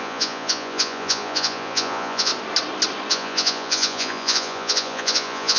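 Perched hummingbird calling: a steady run of sharp, high chips, about three to four a second, some in quick pairs, with one brief held high note about four seconds in.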